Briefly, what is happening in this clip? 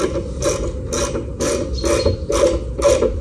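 A hand ratchet being worked in steady strokes.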